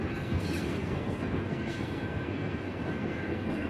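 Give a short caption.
Freight train cars rolling past: a steady rumble of steel wheels on rail, with irregular clicks and clanks and a faint steady high-pitched tone above it.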